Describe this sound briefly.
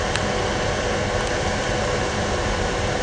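Steady low engine rumble with a faint hum, growing slowly and evenly louder: a distant diesel locomotive drawing nearer along the line.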